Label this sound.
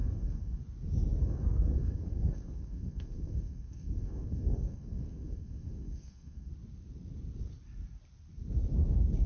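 wind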